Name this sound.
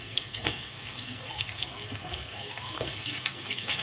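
frying garlic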